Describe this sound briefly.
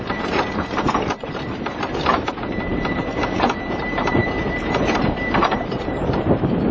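Vehicle driving fast over a rough dirt track, its body rattling and knocking with many irregular jolts over a steady rumble of engine and road noise.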